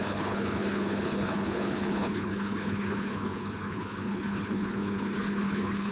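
Steady low hum under an even hiss, with no distinct events; the tone of the hiss changes slightly about two seconds in. Room tone.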